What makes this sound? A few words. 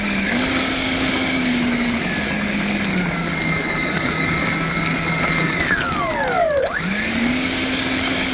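ducted fan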